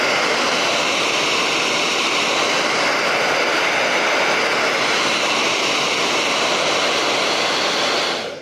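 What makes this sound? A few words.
hair dryer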